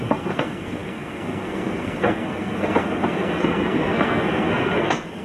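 A rumbling vehicle noise that grows louder, with irregular rattling clanks and two sharp knocks near the end.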